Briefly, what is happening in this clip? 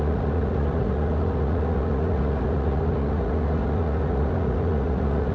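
Single piston engine and propeller of a Grumman American AA-5 light aircraft droning steadily in level cruise, heard from the cabin: a constant low hum with a couple of steady higher tones above it and no change in power.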